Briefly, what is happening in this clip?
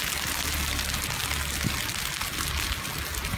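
Steady hiss of wind and falling snow on a phone microphone during an open chairlift ride.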